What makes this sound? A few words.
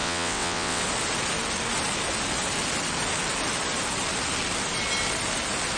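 wind noise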